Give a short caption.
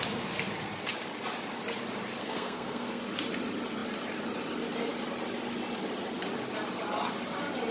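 Busy indoor market ambience: indistinct chatter of many people over a steady low hum, with a few sharp clinks and knocks scattered through it.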